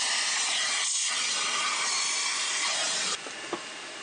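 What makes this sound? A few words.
vacuum cleaner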